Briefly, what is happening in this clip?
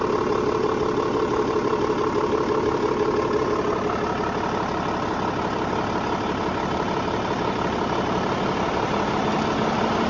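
Electric auxiliary A/C condenser fans of a Mercedes E 320 CDI (W210) whirring over the idling diesel engine.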